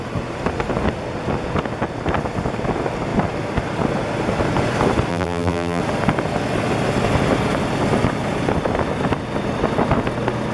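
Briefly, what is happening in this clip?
Vehicles driving on a gravel road: a steady engine drone with tyre and gravel noise, and wind buffeting the microphone.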